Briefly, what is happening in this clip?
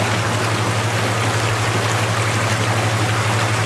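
Steady rushing water sound, like a stream, over a constant low hum.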